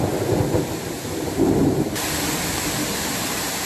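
Thunder rumbling over heavy rain, the low rumble loudest in the first two seconds and then settling into a steady rain hiss.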